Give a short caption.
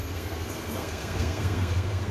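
Mercedes-Benz OM-924 LA four-cylinder inline diesel of an OF-1721L BlueTec 5 city bus, heard from on board while the bus is under way: a deep, steady engine drone that rises and falls with the throttle, dropping briefly a few times.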